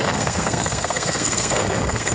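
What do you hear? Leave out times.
Mil Mi-8 helicopter landing close by: loud, steady main-rotor beat with a high whine from its twin turboshaft engines.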